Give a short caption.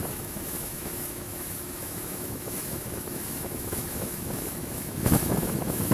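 Small open boat's outboard motor running under way, a steady hum under wind buffeting the microphone and water rushing past the hull.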